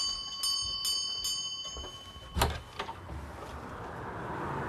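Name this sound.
chimes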